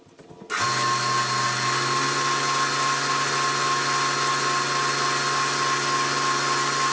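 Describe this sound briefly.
Shopsmith lathe running at a steady speed, spinning a bowl while a cloth buffs wax onto it: a constant motor hum with a steady whine.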